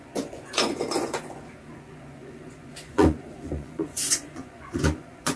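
Scattered light knocks and clicks, the loudest a little past halfway, with a brief scraping hiss just after it, as the front panel of an opened Bosch amplifier is handled and pulled away from its chassis.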